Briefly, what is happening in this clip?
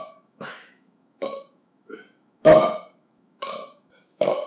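A man belching again and again: about thirty short burps in quick succession, a few of them longer and louder, each cut off sharply into silence.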